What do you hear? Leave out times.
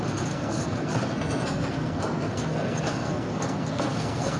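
Passenger train running along the track, heard from aboard at an open carriage door: a steady, loud rumble and rattle of wheels and carriage.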